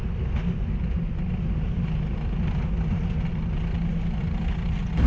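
Steady low drone of a P-8A Poseidon's cabin in flight, its twin turbofan engines heard through the fuselage. Just before the end a louder low hum cuts in as a radio transmission opens, and a man's voice begins a warning over the radio.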